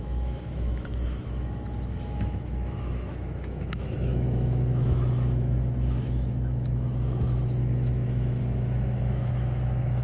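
Steady low drone of the boat's engine machinery heard from inside the cabin, with a deeper hum that becomes louder and steadier about three and a half seconds in. A few faint clicks and knocks sit over it.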